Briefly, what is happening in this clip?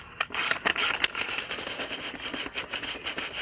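Ratchet wrench clicking rapidly as it tightens a nylon locking nut onto a transom wheel's axle bolt.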